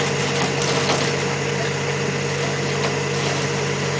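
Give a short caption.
Septic-tank work machinery running with a steady, even hum, while scattered clicks and knocks of hose and tools sound over it.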